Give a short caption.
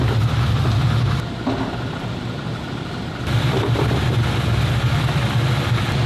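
Metal spatula and wire strainer scraping and clinking against a large wok as fried chicken pieces are tossed in sticky sauce.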